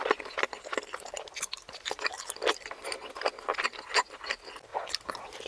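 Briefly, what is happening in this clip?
Close-miked chewing of soft steamed dumplings: a continuous run of wet mouth clicks and smacks.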